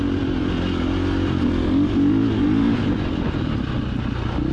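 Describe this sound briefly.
2015 KTM 690 Enduro R's single-cylinder four-stroke engine running as the bike is ridden on a rocky dirt trail.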